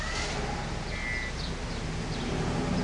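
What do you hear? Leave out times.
Distant siren wailing over steady street background.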